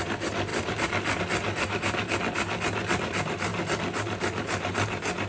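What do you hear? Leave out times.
Plastic food chopper running.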